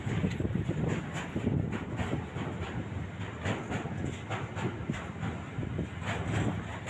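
Freight train of four-axle tank wagons rolling past: a steady rumble of steel wheels on rail, with many short clacks from the wheels and bogies at uneven intervals.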